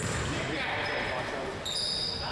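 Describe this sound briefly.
Basketball bouncing on a hardwood gym floor during a game, with short high sneaker squeaks and players' voices calling out.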